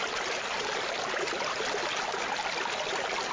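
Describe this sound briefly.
Shallow water trickling and flowing: a steady, even hiss with faint small crackles.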